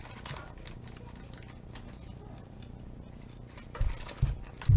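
Trading-card packs being handled and set down: faint rustling, then louder rustling with several dull thumps near the end, the loudest about four and a half seconds in.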